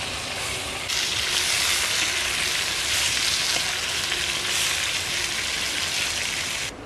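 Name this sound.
hiss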